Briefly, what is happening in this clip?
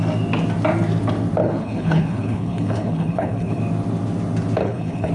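Scattered light metallic clicks and scrapes as a pressure-washer pump is turned and pushed against the engine's vertical shaft, trying to line up the keyway. A steady low hum runs underneath.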